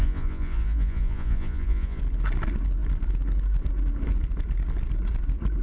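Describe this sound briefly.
Niner Jet 9 RDO full-suspension mountain bike rolling fast down dirt singletrack, heard on the riding camera's microphone as a loud, steady low rumble of wind buffeting and tyre noise.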